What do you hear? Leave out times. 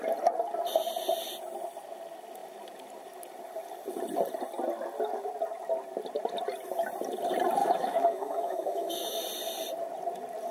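A scuba diver's breathing heard underwater.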